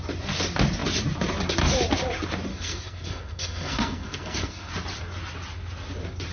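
Boxing gloves landing as punches are thrown in sparring: a few sharp hits about a half, one and a half and three and a half seconds in, over a steady low hum.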